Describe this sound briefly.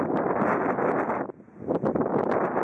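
Wind buffeting the camera's microphone.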